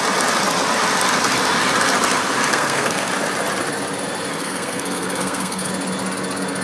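Model train wheels rolling and clattering along the rails of an outdoor model railroad layout, louder for the first three seconds, then easing, with a faint steady high whine from about four seconds in.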